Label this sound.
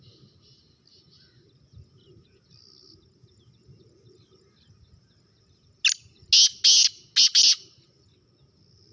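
francolin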